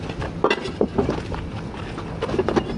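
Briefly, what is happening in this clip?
Small petrol engine powering a homemade backhoe running steadily with a low hum.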